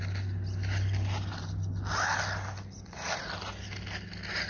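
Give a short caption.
Electric RC car driving fast on concrete.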